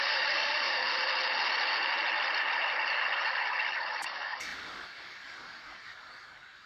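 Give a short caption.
XRS-2200 linear aerospike rocket engine test-firing: a loud, steady rushing roar of exhaust that sets in just after ignition.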